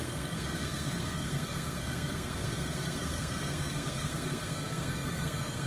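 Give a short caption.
Jet turbine noise running steadily, several high steady whining tones over a strong low rumble, as an F-4E Phantom's J79 turbojets are started on the ramp with a ground air-start cart hooked up.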